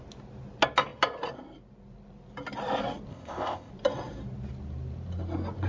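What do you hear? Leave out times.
Ceramic mugs and a drinking glass knocking and clinking as they are set down on a microwave's glass turntable.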